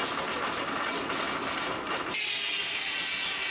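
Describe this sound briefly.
Old circular sawmill driven by a steam tractor, at work cutting timber.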